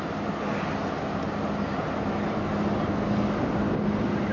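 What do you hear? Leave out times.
Steady engine drone with a low hum from passing vessels, the cargo ship Caroline and a small motorboat running alongside it, over wind and water noise.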